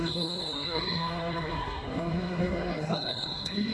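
Referee's whistle blown to start a roller derby jam, a sustained high blast just after the start and another near the end, over the echoing hubbub of the crowd and skaters in a large hall.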